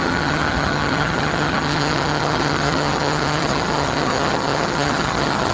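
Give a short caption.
Bixler 2 RC plane's brushless electric motor turning a 9x6 propeller in flight: a steady whine that wavers slightly in pitch, over the rush of wind on the onboard camera.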